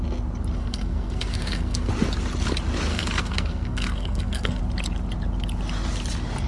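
Crunchy chewing of Takis, hot rolled tortilla chips: small irregular crunches from about half a second in, over a steady low hum.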